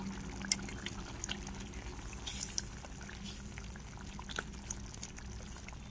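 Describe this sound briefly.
Chicken curry bubbling in a steel pot over a wood fire while a metal spoon stirs it, with scattered sharp clicks throughout.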